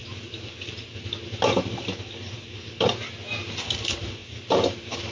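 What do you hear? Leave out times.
Pieces of cut bitter gourd being handled on a wooden cutting board and dropped into a pot: a few sharp, separate knocks.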